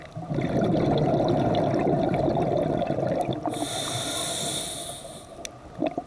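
A diver's scuba regulator heard underwater. An exhaled breath sends out a long burble of bubbles lasting about three seconds, then an inhaled breath through the regulator hisses. A couple of sharp clicks come near the end.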